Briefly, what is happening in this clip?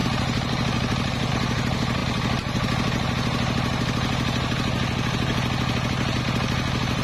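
Large engine-driven circular saw ripping a long waru (sea hibiscus) timber lengthwise: a steady engine drone under the high whine of the blade cutting.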